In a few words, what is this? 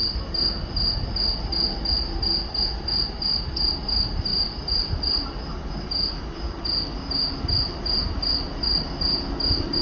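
cricket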